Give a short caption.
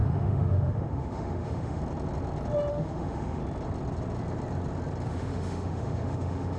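Detroit Diesel Series 60 engine of an MCI D4000 coach heard from inside at the back of the bus, its pitch rising and falling as it drives, with a few sharp knocks and rattles.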